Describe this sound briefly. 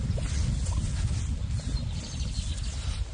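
A horse wading through a muddy pond, its legs sloshing the water, under a steady low rumble of wind on the microphone. A voice calls out briefly.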